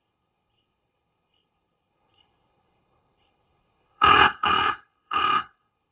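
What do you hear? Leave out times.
Crow cawing.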